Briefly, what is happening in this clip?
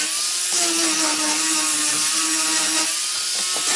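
Electric power tool motor running continuously.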